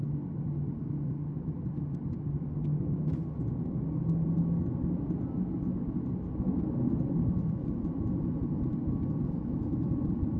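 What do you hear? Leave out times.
Cabin noise of a Boeing 737-900ER taxiing.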